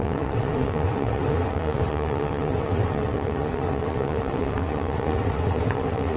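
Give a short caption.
A steady mechanical drone with a constant low hum and rumble, unchanging throughout.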